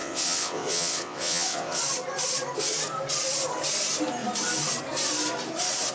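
Aerosol spray-paint can spraying in short hisses, about two a second.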